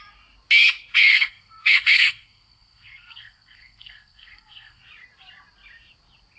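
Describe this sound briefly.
Young male black francolin calling.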